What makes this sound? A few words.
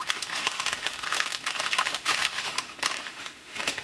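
foil pouch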